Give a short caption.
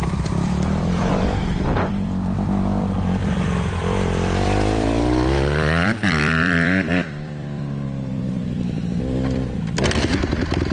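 Honda CRF150R dirt bike's single-cylinder four-stroke engine running under way, heard from on the bike.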